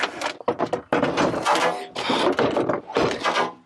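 A heavy 48V lithium battery pack, 49 kg, being slid down into a golf cart's battery compartment. Its case scrapes and squeals against the compartment sides for about two seconds, with a knock near the end as it seats.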